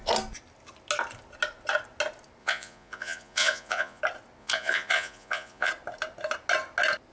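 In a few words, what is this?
kitchen utensils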